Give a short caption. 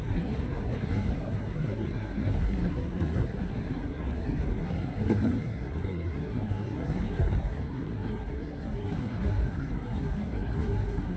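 Steady road and wind rumble inside a Toyota Corolla's cabin while it drives at highway speed.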